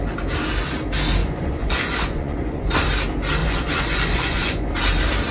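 Marker drawing on flip-chart paper: about six faint rubbing strokes, each under a second or so, as a box is drawn.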